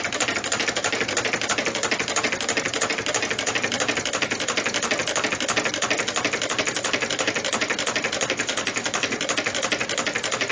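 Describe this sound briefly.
Meccano-built twin-cylinder Stirling engine running, its displacers landing at each end of their travel in a fast, steady clatter of clicks, fading gradually.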